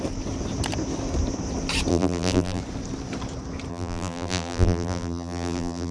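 Wind buffeting the microphone over open water, with a faint steady low hum. A few sharp clicks and knocks of fishing tackle being handled close to the microphone, the loudest about four and a half seconds in.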